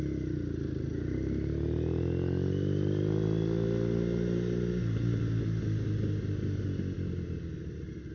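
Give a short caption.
Motorcycle engine accelerating in three pulls.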